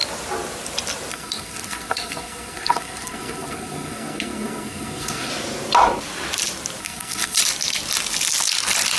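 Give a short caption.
Small-scale food prep: a tiny wooden spoon tapping and scraping in a small glass bowl.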